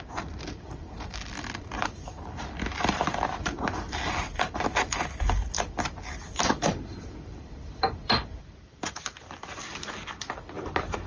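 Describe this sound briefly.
A small cardboard retail box being handled: its card surfaces rub and scrape, with scattered sharp clicks and taps.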